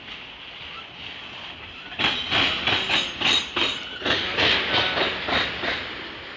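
Autorack freight cars rolling past close by, first as a steady rumble, then from about two seconds in as a run of loud wheel clacks, about three a second, as the wheels cross rail joints and crossing track.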